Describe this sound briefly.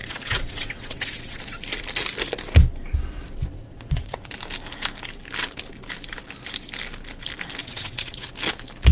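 Foil trading-card packs being torn open and their wrappers crinkled, one after another, with about ten dull thumps scattered through it.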